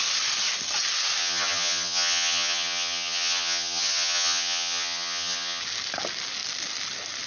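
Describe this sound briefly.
Chopped onions, green chillies, curry leaves and tomatoes sizzling in hot oil in a wok, with a metal spatula clicking and scraping as it stirs. The sizzle drops and rises again a few times.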